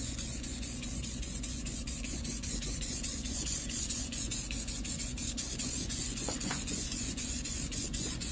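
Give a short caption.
Aerosol spray paint can hissing steadily as black paint is sprayed on, with a few brief breaks between passes.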